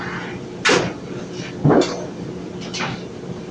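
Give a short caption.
Clothes dryer running.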